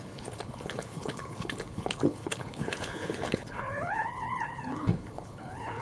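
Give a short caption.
Dachshund mother licking a newborn puppy, a run of small wet clicks.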